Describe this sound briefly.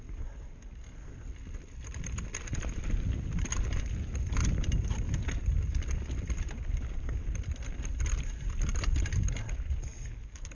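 Mountain bike descending a rocky singletrack at speed: knobby tyres rumbling over gravel and stones, with frequent clicks, knocks and chain and frame rattle over the bumps, and wind rushing over the camera microphone.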